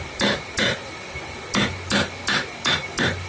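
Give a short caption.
Hammer tapping a carving chisel into wood, in quick runs of three to five sharp taps with short pauses between the runs.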